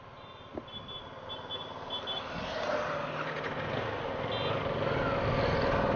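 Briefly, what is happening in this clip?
Yamaha R15 V3's single-cylinder engine pulling away from a standstill, its sound and the rushing wind growing steadily louder as the bike gathers speed.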